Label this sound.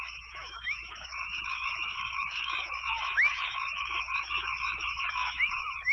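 frog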